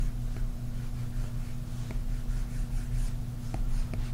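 Apple Pencil tip stroking and lightly tapping on an iPad Pro's glass screen, with a few faint ticks, over a steady low hum.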